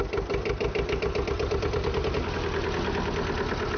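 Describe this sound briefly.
Lanz Alldog A1806 tractor's diesel engine running under way, with a regular pulsing beat. Close and loud, it sits right beside the driver's seat.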